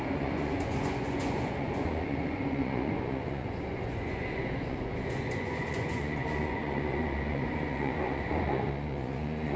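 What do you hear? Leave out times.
Alstom Metropolis C830 metro train running through a tunnel, heard from inside the carriage: a steady rumble of wheels and running gear with a traction whine.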